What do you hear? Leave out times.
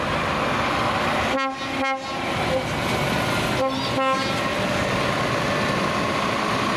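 Diesel lorries drive past with engines running while drivers sound loud air horns.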